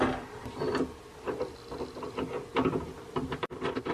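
Irregular small clicks and taps of hand work on a Racor 500-series fuel filter as its lid T-handle is turned down, over a steady low hum.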